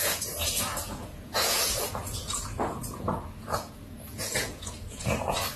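Pug sniffing and snorting at a plastic dog puzzle feeder: a string of short, irregular snuffles, the loudest about one and a half seconds in.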